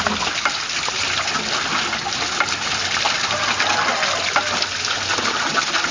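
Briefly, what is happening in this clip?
Steady splashing of running water from a garden water wheel, with bird calls and scattered sharp knocks.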